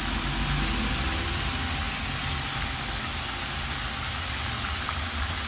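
Fish deep-frying in a pan of bubbling oil on a portable gas stove: a steady sizzle over a low rumble. Near the end it cuts out for a moment and returns with a short loud burst.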